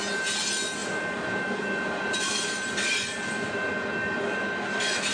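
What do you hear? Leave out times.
Freight cars of a long mixed train rolling past.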